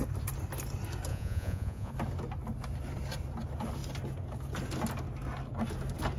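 Light scattered clicks and rustles of a thin sensor cable being handled and pulled through the wiring inside an inverter enclosure, over a steady low rumble.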